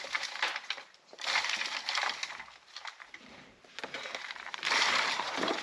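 Potting soil being poured out and broken up by hand, a crackling, crumbly rustle that comes in three bursts, the loudest about four and a half seconds in.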